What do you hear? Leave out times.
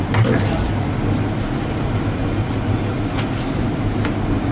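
Steady low hum of a busy street-food counter.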